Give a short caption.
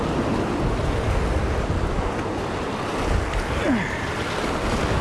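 Rough surf washing and breaking against a rock jetty, with wind rumbling on the microphone: a loud, steady wash of noise.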